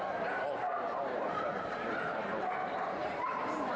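A dog barking and yipping repeatedly over the continuous talk of many people in a large room.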